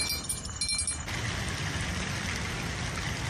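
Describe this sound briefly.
Crickets chirping steadily.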